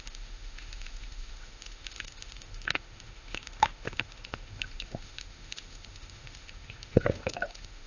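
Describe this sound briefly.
Water sloshing and gurgling around a waterproof camera held at and just below the sea surface, with a low underwater rumble and scattered sharp clicks and knocks.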